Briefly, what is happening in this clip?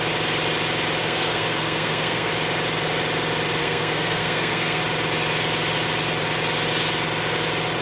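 Canister vacuum cleaner running steadily: a motor whine over rushing air as the hose nozzle sucks lint from a flat knitting machine's needle bed.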